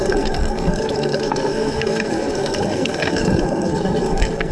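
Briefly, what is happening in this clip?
Underwater sound of scuba divers breathing through their regulators: steady rushing and the bubbling of exhaled air, swelling in surges now and then.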